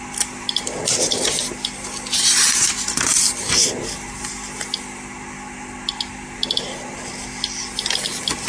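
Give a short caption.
Paper rustling as an old instruction booklet's pages are handled and turned, in a few longer patches, with many short, sharp clicks scattered irregularly in between.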